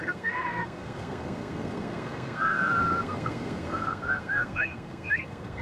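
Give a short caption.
A person whistling a slow, wandering tune in short phrases over a steady hiss of surf.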